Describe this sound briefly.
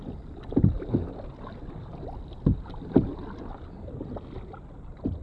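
Canoe being paddled: about six irregular low knocks and thumps from the paddles and hull over steady water noise.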